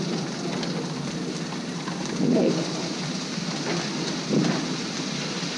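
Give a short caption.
Rabbit meat and vegetables sizzling steadily in a hot frying pan.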